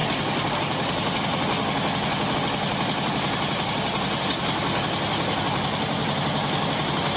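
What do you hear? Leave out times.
Large excavator's diesel engine running steadily under hydraulic load while its jaw crusher bucket grinds concrete and rock, crushed stone pouring out below.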